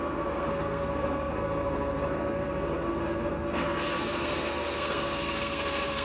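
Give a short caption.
Wheat thresher running, driven by a Belarus tractor's diesel engine.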